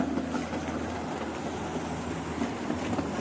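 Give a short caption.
Child's bicycle with training wheels rolling over a tiled floor: a fast, continuous rattling clatter from the wheels and frame.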